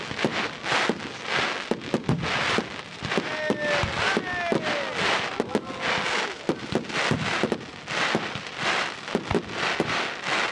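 A fireworks display: a rapid, irregular run of sharp bangs from aerial shells bursting, several a second, over continuous crackling, ending with one loud bang.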